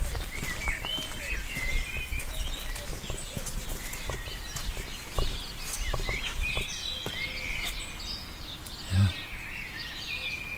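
Small songbirds chirping and singing in short, wavering phrases, over scattered footsteps and a steady low rumble.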